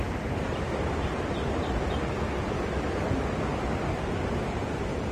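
Steady rush of flowing water, an even hiss that does not change.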